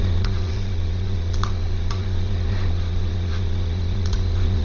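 A handful of scattered computer mouse and keyboard clicks over a steady low electrical hum.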